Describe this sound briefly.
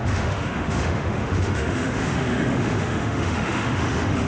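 Double-stack container well cars of a freight train rolling steadily past: a continuous heavy rumble of steel wheels on the rails, with scattered clicks and clanks.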